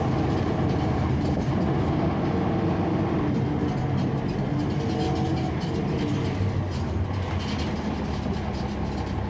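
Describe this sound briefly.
Cummins ISL9 inline-six diesel of a NABI 416.15 transit bus, heard from on board while the bus is driving.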